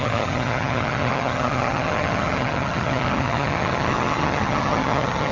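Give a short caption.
Escort 355 tractor's diesel engine running steadily under load while pulling a plough through dry soil.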